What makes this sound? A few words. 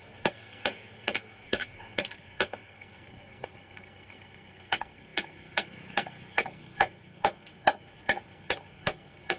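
hammer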